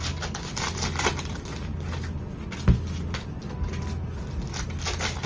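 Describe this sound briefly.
Foil wrappers of baseball card packs being torn open and crinkled by hand, in repeated bursts of rustling, with a few light knocks of cards against the table in between.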